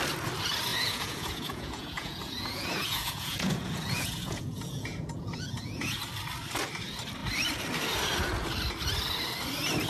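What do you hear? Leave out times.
Traxxas Stampede 4x4 VXL RC monster truck driving, its brushless motor whining up and down in pitch with the throttle. Sharp thumps as it lands off jumps.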